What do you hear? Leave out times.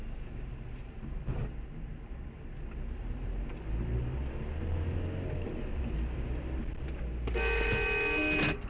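Steady low engine and road rumble from inside a vehicle.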